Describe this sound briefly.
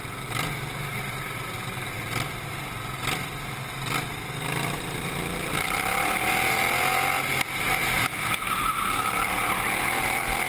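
Outlaw racing lawnmower's engine, heard from on board.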